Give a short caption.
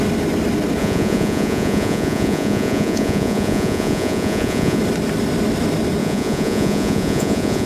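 Steady cabin noise inside a Boeing 737-800: its CFM56-7B jet engines running with a constant low rumble and a few faint steady tones over it.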